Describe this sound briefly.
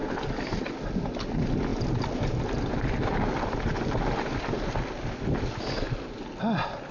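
Wind buffeting the microphone of a chest-mounted action camera as a Cube Stereo Hybrid e-mountain bike rolls down a trail over leaves, dirt and gravel, with tyre rumble and frequent rattles and knocks from the bike.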